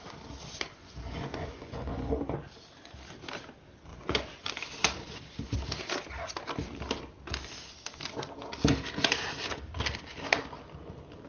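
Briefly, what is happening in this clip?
Origami paper rustling and crinkling as hands fold and press creases into a pleated strip of paper.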